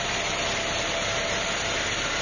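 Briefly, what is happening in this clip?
Band sawmill running, its motor and blade making a steady mechanical noise.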